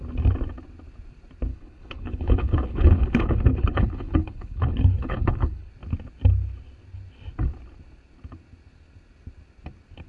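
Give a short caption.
Gusty low rumbling noise buffeting the camera microphone, swelling and falling in irregular waves, with scattered sharp taps and knocks.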